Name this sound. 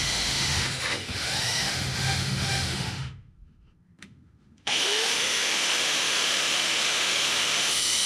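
impact wrench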